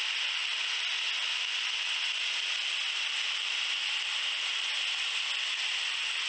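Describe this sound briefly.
Homemade bandsaw sawmill cutting lengthwise through a log. The engine-driven band blade makes a steady, loud, hissing sawing sound as the head moves along.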